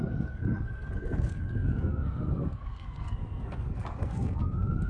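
Wind buffeting a cap-mounted GoPro's microphone during slow paddling in an inflatable kayak, with small knocks and splashes. Over it a long, distant wailing tone slides slowly down in pitch and jumps back up about four and a half seconds in.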